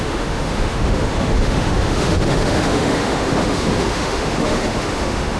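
Sea surf washing in and around shoreline rocks, a steady wash of water that swells a little a couple of seconds in, with some wind rumbling on the microphone.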